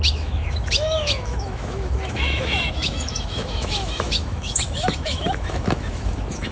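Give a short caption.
Small aviary finches chirping and twittering, many short high calls one after another.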